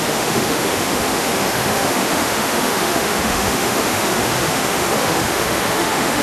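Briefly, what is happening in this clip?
Mountain stream water running over rocks.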